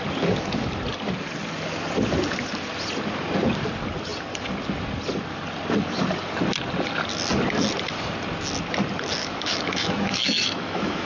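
Wind buffeting the microphone over choppy water, with irregular low thuds of small waves slapping a small boat's hull. Near the end come brighter rustles and clicks as a spinning reel is handled.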